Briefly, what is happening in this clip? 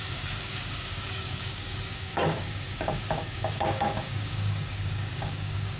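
Chopped garlic sizzling in hot oil in a nonstick wok, with a spatula stirring and knocking against the pan. A series of sharp taps comes first.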